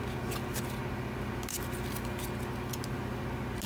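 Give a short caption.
Foil-lined wrapper of a Topps baseball card pack being crinkled and torn open by hand.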